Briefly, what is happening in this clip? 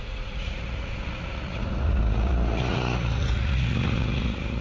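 Peugeot 103 moped's 50 cc two-stroke engine running steadily while riding, with wind noise on the microphone.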